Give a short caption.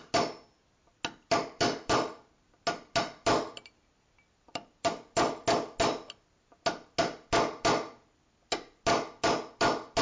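Small hammer tapping metal parts into an AR-15 lower receiver, each strike sharp with a brief metallic ring.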